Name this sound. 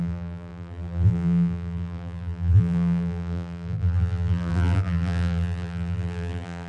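car engine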